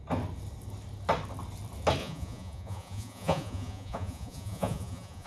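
Hand-cranked steel door band roller being turned as it bends a 1/4-inch thick flat bar: a handful of short, sharp metallic clicks and knocks at irregular intervals, over a steady low hum.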